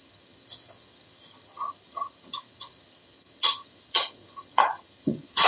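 Small plastic bird figures clicking and knocking against a hard plastic nest bowl as an African grey parrot picks at them with his beak: about ten separate short clicks, with a low thump and then the loudest clatter near the end.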